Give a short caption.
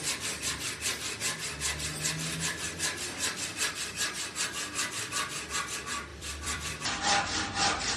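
Handsaw cutting through the leg of a wooden door jamb in fast, even back-and-forth strokes, with a few brief pauses. The cut trims about 4 cm off the jamb so that it fits the floor height.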